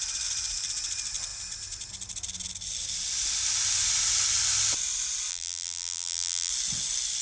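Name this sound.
snake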